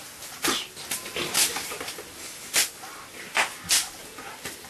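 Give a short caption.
A string of sharp, irregular finger snaps and hand slaps.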